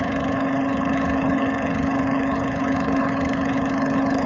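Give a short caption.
8mm sound film projector running.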